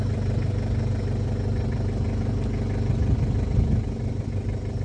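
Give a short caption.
An engine idling steadily.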